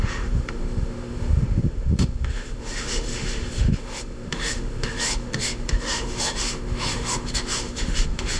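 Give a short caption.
Metal spoon stirring and scraping in a small saucepan of bubbling, melted bubble gum: a continual, irregular run of clinks and scrapes against the pan, with sizzling from the boil. A steady hum runs underneath.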